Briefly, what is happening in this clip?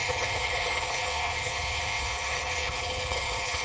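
Small corded electric hair trimmer buzzing steadily as it shaves the feathers on a rooster's face.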